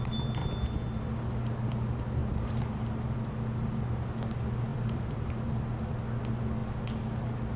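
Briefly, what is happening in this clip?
Sausage casing filling with ground meat off a grinder's stuffing tube: scattered small wet clicks and a few brief high squeaks.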